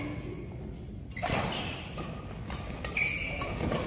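Badminton play in a hall: two sharp racket strikes on the shuttlecock about two seconds apart, with short high squeaks of shoes on the court floor.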